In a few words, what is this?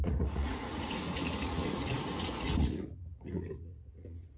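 tap, razor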